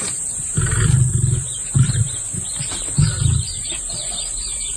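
Lion growling in three low, rough bursts, about a second in, at two seconds and just after three seconds.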